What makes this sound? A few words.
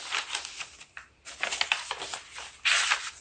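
paper pages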